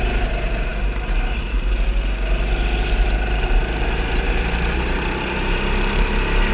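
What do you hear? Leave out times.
Go-kart engine running on a lap, its pitch rising and falling with the throttle through the turns.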